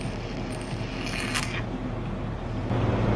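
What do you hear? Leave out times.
Stick-welding arc on a 1/8-inch 7018 rod at about 100 to 110 amps, crackling and hissing steadily as a stringer bead is laid.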